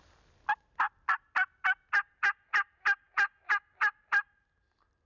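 Hen turkey yelps made on a three-reed diaphragm mouth call: a loud series of about thirteen evenly spaced yelps, roughly three a second, stopping abruptly after about four seconds. It is a calling sequence sent ahead of a hill crest to strike a gobbler.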